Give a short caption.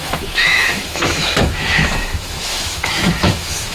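A few sharp knocks and bumps as people shift about inside a small wooden hunting blind, with soft breathy hissing between them.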